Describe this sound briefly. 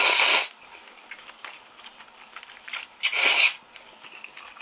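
A person chewing saucy black-bean noodles and rice close to the microphone: a steady run of small, irregular wet mouth clicks.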